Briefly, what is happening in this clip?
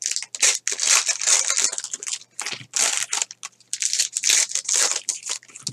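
Foil wrappers of Panini Elite Extra Edition trading-card packs being torn open and crinkled by hand, in repeated bursts of crackling with short pauses between.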